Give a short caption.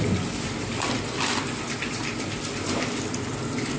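Thin plastic packet crinkling and rustling as it is handled, a run of sharp crackles over a steady hiss.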